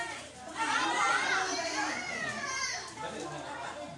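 Children's voices at play, shouting and chattering, with high, gliding calls from about a second in to about three seconds in; adult talk runs underneath.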